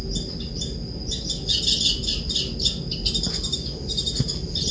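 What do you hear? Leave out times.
American red squirrel chattering: a long, faint run of rapid, evenly spaced high chirps, the agitated territorial chatter of a squirrel upset at another squirrel on its feeding spot.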